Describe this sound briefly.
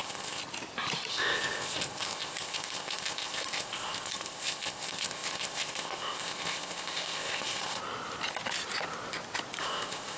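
Small saw blade of a multi-tool scraping and cutting into dense wood in short, careful strokes, with irregular sharp clicks and scratches.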